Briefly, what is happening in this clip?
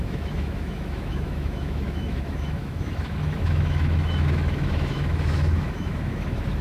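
Diesel engine of Badgerline bus J858 FTC (fleet number 3858), heard from inside the passenger saloon as a steady low drone.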